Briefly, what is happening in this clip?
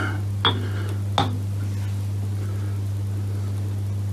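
Two sharp metallic clicks as a cast-iron lathe tailstock base is set down on the lathe bed.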